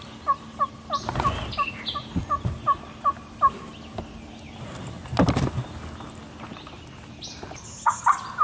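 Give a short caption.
Turkey calling: several runs of rapid, loud notes.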